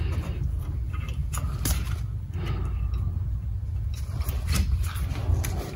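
A few faint, light metal clicks and scrapes as a thin pick works the cotter pins and pad-retaining pins on a brake caliper, over low room noise.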